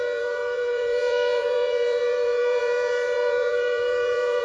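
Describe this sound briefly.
Klaxon Signals GP8 (General Purpose 8) warning siren sounding the Alert signal. It winds up fast.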